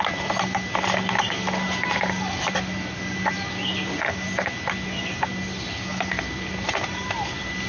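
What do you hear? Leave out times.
Irregular clicks and taps of hard plastic toy parts being handled: a take-apart toy train's wheels are pressed on and a plastic toy screwdriver works in its screws.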